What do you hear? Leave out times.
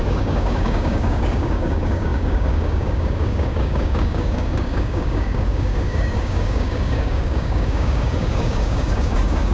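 Freight train cars loaded with waste containers rolling past, a steady loud rumble of steel wheels on rail.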